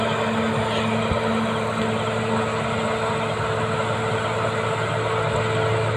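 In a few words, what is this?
bulldozer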